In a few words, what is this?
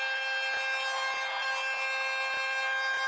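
goal horn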